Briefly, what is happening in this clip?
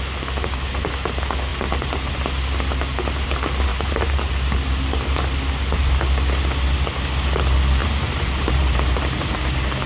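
Steady rain falling on leaves and grass under trees, an even hiss.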